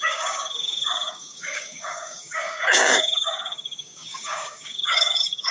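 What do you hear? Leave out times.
Dogs barking over and over, many short barks, above a steady chirring of crickets.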